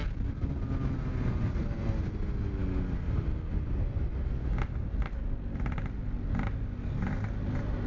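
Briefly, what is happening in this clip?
Yamaha RX-King 135cc two-stroke single with a Packing Power exhaust, accelerating hard through the gears.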